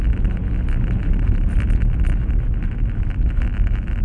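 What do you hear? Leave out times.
A car on the move.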